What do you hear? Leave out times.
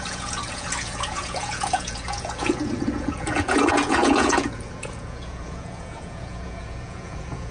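1978 VHP toilet flushing.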